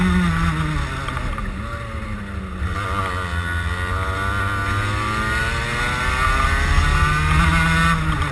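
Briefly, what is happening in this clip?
Racing kart engine heard onboard at full throttle, its pitch climbing steadily along each straight and dropping as the driver lifts for corners, several times over.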